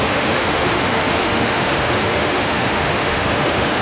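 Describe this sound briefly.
Steady rushing of a mountain stream, an even wash of water noise that does not change.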